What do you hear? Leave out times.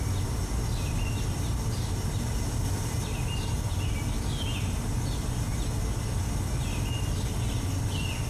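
Outdoor ambience: small birds chirping here and there over a steady hiss and low rumble.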